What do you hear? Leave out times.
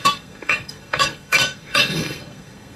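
Metal cutlery clinking and scraping on a plate.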